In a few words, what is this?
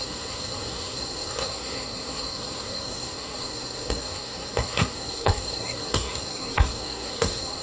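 hammering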